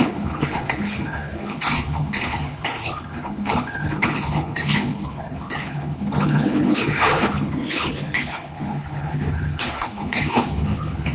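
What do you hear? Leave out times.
Steel spatula scraping and clacking against a kadai while stirring thick masala paste, in irregular strokes.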